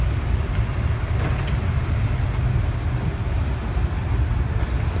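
Wind buffeting the microphone: a steady, rough low rumble, with no peacock call heard.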